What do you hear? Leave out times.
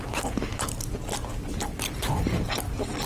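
Close-miked chewing of a mouthful of chicken fajitas: irregular wet mouth clicks, smacks and soft crunches, going on throughout.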